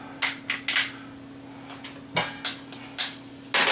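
A wooden spoon knocking and clicking against a stainless steel pan as chopped shallot is stirred in hot olive oil: a scatter of short, sharp knocks in small clusters, over a steady low hum.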